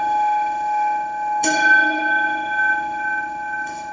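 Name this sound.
bell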